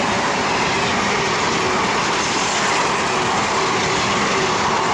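A train running on the rails: a loud, steady rush of wheel-and-track noise that cuts off abruptly at the end.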